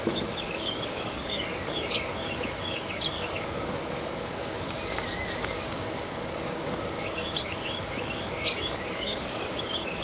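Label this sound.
bird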